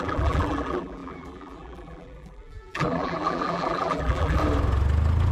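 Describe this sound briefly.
1963 Ford 2000 tractor engine being cold-started in freezing weather. A first crank doesn't catch and dies away.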